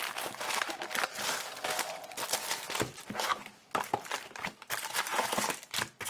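Wrapped trading card packs crinkling and rustling as they are handled and pulled out of a cardboard hobby box, in an irregular run of crackles and scrapes.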